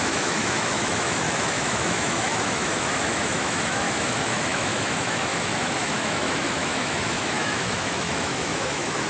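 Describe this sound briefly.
Steady rush of white water: a mountain stream pouring over boulders near a waterfall.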